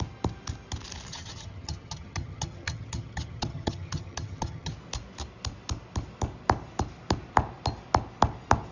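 Granite pestle pounding black and white peppercorns in a granite mortar, crushing them with a steady rhythm of about three strikes a second. The strikes grow louder in the last few seconds.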